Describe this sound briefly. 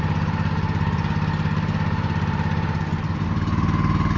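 A motor engine running steadily.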